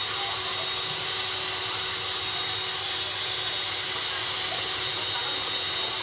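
Electric stand mixer running at speed, its wire balloon whisk beating egg whites into meringue in a stainless steel bowl: a steady motor whir with a faint high whine.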